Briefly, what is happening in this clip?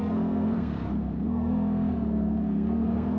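ATV engine running at close range while riding a dirt trail, its pitch rising and falling again and again as the throttle is worked.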